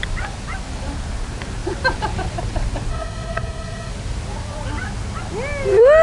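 A dog's drawn-out howling call, about a second long, rising and then falling in pitch, near the end. Before it there are only faint scattered yips or chirps.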